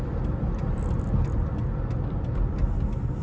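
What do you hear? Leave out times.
Chrysler 300 SRT8's Hemi V8 and tyre noise heard from inside the cabin as a steady low rumble while cruising at an even speed.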